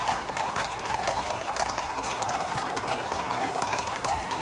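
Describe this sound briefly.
Many horses walking in a procession on a tarmac road, their hooves making a dense, continuous clip-clop clatter that never stops.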